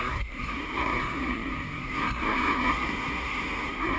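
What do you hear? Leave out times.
Motocross bike engine heard onboard at racing speed, its pitch rising and falling again and again as the throttle is opened and closed through corners and gear changes, with wind rumbling on the microphone.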